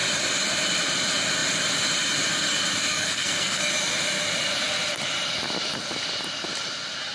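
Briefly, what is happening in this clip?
BART legacy-fleet train passing at speed.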